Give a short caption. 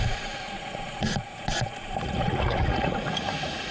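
Scuba breathing recorded underwater.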